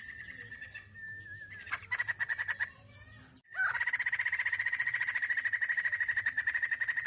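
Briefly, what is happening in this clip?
White-crested laughingthrush calling in loud bursts of rapid chattering.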